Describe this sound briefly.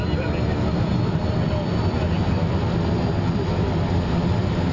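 Engine and propeller of a small single-engine plane running steadily.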